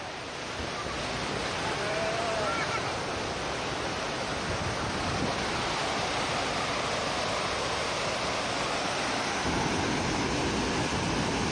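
Tall waterfall pouring into its plunge pool: a loud, steady rush of falling water.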